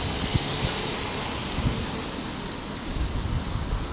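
Outdoor street noise: a steady hiss with irregular low rumbles from traffic at an intersection, and wind buffeting the camera microphone in a few low thumps.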